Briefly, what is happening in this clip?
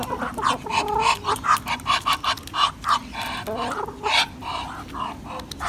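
Hens pecking sunflower seeds from a bare hand and off brick paving.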